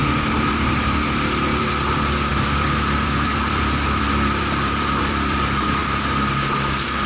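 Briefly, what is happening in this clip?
Outboard motor of a boat running steadily under way.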